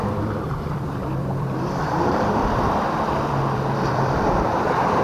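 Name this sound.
waves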